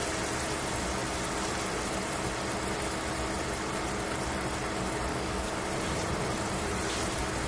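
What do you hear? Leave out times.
Pork steak sizzling steadily in oil in a stainless steel frying pan, over a steady low hum.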